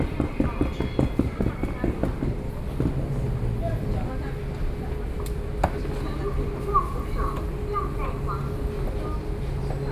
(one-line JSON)
{"title": "Formosa Boulevard Station, Kaohsiung City - walking in the station", "date": "2014-05-13 19:30:00", "description": "walking in the station, Hand luggage\nBinaural recordings", "latitude": "22.63", "longitude": "120.30", "altitude": "12", "timezone": "Asia/Taipei"}